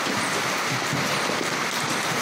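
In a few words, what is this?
horse hooves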